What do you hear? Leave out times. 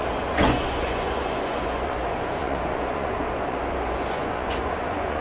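Inside a subway car: a steady low rumble and hiss.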